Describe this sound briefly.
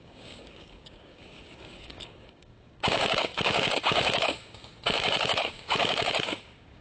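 Electric blowback MP5 airsoft gun firing on full auto in six short bursts, each a rapid string of shots.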